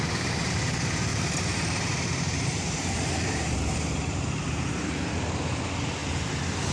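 Street traffic: cars and other vehicles going by, a steady mix of engine and tyre noise.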